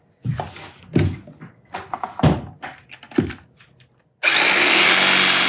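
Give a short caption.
Workshop handling sounds: scattered knocks, clicks and scrapes of parts and tools being handled.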